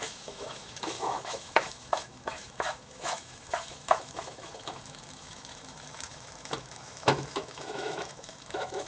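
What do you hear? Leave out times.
Wooden spatula stir-frying rice in a nonstick frying pan: irregular scraping and tapping against the pan over a faint sizzle.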